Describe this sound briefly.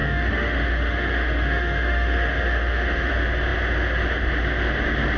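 Heavily amplified background noise from a quiet recording: a steady hiss over a low rumble, unchanging throughout, with no distinct voices or clicks standing out.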